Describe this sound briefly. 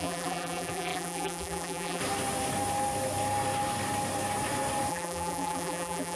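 Paper hand towel machine with laminating rollers running: a steady mechanical hiss and rumble.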